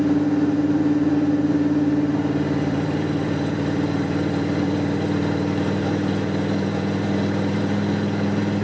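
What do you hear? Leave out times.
1994 Ford F-150's 5.0-litre V8 running steadily while driving on a wet road, heard from inside the cab, with tyre and road hiss underneath.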